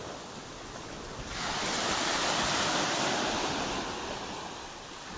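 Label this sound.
sea waves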